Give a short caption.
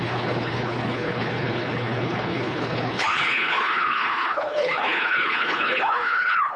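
Steady hiss and hum from an old home-video soundtrack played over a hall's loudspeakers.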